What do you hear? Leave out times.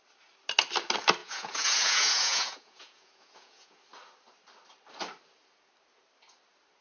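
A few quick knocks of kitchen handling.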